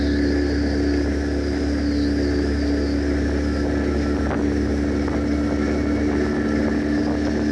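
Outboard motors running steadily at cruising speed, holding an even pitch, over the rush of water along the hulls.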